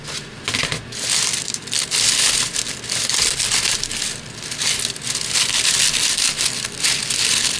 Sound effects > Natural elements and explosions
Crush of leaves beneath feet
Leaves beneath feet
underbrush, crush, walk, crunch, leaves